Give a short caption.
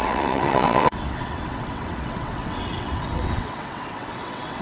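Indian Railways electric locomotive air horns and passing express trains.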